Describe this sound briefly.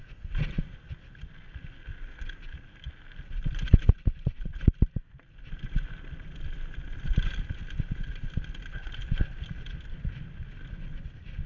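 Mountain bike riding fast down a loose gravel and rock trail: tyres crunching over stones, with frequent sharp knocks and rattles as the bike hits bumps, and a steady high buzz underneath. Wind on the camera microphone adds a low rumble.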